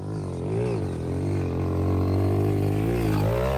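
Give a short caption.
Dirt bike engine revving as the bike approaches.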